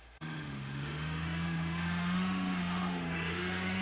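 Nissan Patrol's engine revving hard under load, its pitch creeping slowly up, as it tries to climb a muddy clay incline and hangs up on its differential in the ruts. It starts abruptly about half a second in.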